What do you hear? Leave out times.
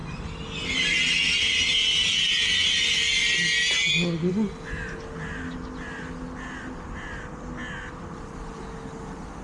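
Train sounds beside a railway line.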